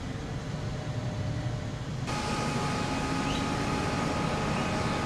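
Electric train noise: a steady low rumble. About two seconds in it changes suddenly, and two steady high-pitched hums set in and hold.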